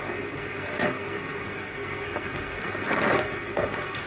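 Freshly baked semitas, flaky spiral pastry rolls, being picked up and handled on a metal baking tray: a sharp knock about a second in, then a short cluster of light knocks and rustles around three seconds in, over a steady low hum.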